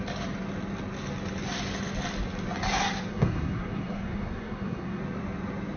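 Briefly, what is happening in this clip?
Steady low hum and hiss of room noise.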